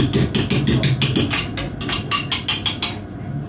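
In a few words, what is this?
gas igniter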